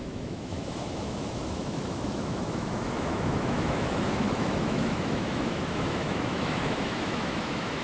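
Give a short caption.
Ocean surf breaking on a sandy beach on the Bay of Bengal coast: a steady rushing hiss that swells and ebbs in three slow surges as the waves come in and wash back.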